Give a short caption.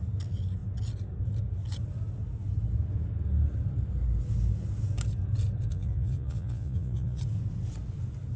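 Irregular light clicks and scrapes from a metal BGA reballing stencil and its plastic jig being handled, as the spare solder balls are worked off with a paper card. A steady low hum runs underneath.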